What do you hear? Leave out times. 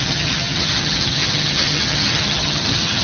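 Several compact demolition-derby cars with loud engines revving and running at once, their pitches rising and falling as they drive and push against each other.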